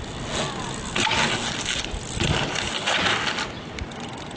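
BMX bike on asphalt, with three loud sharp scrapes or knocks about one, two and a half and three seconds in as the rider moves and turns it.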